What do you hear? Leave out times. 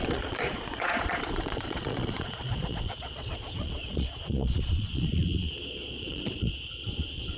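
Steady high-pitched chirring of crickets.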